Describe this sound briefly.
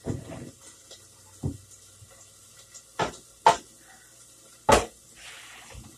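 Kitchen cookware being handled: pots, pans, lids and a bottle set down and moved about on an electric stove and counter, giving scattered knocks and clinks with a few louder clatters, over a faint low hum.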